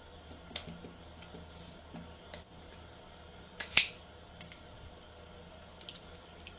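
Slime being pressed and handled along with small plastic pots and lids in a plastic tray, giving a few scattered sharp clicks and pops; the loudest is a quick double click about halfway through.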